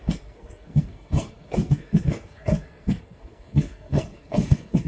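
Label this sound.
train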